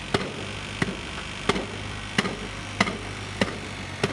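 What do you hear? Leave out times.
Diesel engines of Kubota mini excavators and a wheel loader running with a steady low drone.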